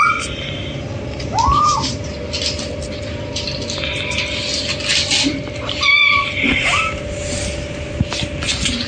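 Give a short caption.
Ginger-and-white kittens mewing.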